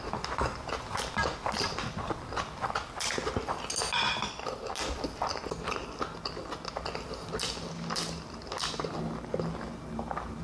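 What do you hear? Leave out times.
Close-up chewing, biting and mouth clicks of someone eating a home-cooked Korean meal (rice topped with Spam and fried egg, with kimchi), as a run of short irregular clicks.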